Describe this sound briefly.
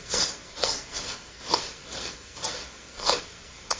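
Wooden spoon stirring and scraping dry, toasting cassava flour (farinha d'Uarini) in a frying pan.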